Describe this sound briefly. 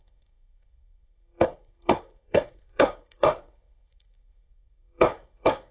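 Hammer striking wood at medium distance, a series of sharp knocks. It starts with two quick runs of about five blows.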